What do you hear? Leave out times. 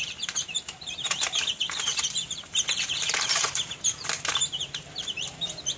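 Chickens clucking quietly amid steady high chirping, with a few brief rustles or wing flaps.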